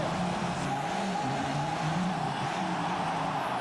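Volkswagen Race Touareg rally car's turbodiesel engine running hard as the car drives and slides around a dirt arena, a steady sound with no breaks.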